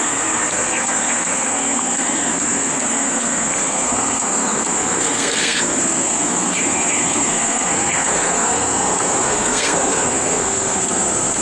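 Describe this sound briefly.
Steady high-pitched drone of insects in forest.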